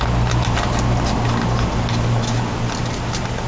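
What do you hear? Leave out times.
Origami paper crinkling and rustling between the fingers as it is folded and creased, in many small scattered clicks.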